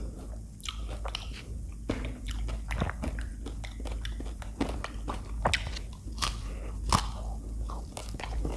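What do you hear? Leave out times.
Close-miked biting and chewing of an ice cream cone: irregular crisp crunches of the wafer cone.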